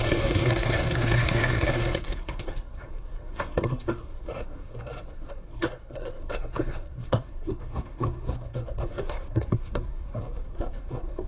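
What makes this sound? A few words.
sewing machine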